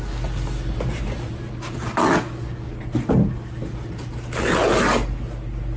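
Paper towel handled and pulled off a roll, with a few short rustles and one longer tearing rip about four and a half seconds in as a sheet is torn off.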